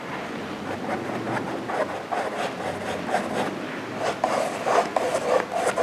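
Paintbrush scrubbing acrylic paint onto canvas in quick short strokes, which come faster and louder in the last second or so.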